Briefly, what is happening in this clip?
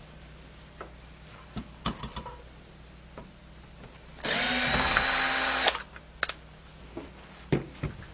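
Cordless drill/driver spinning in two short bursts to back out the screws holding the valve handles on a refrigeration manifold.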